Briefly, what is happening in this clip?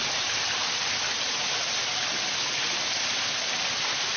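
Mineral-laden spring water running and dripping steadily down tiered wooden racks of moulds in a petrifying fountain, an even splashing with no breaks.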